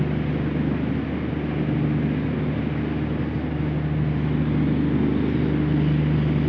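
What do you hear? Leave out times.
Steady mechanical engine drone: a constant low hum under a noisy hiss, swelling slightly now and then.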